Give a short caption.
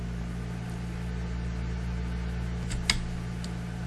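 Steady low electrical hum from the recording setup.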